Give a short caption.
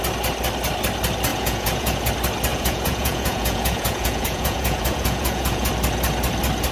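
Cummins ISX15 diesel engine running with a rapid, even pulsing, the unusual sound of compression leaking past a broken cylinder head gasket into the crankcase and coolant system on every cycle.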